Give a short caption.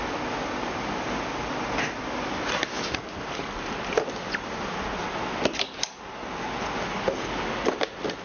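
Loud steady rushing noise with a faint low hum and a faint high whine, like a running fan or similar machine.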